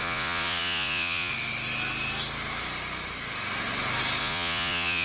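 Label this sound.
hand saw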